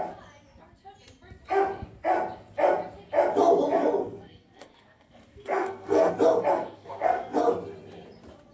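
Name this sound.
dog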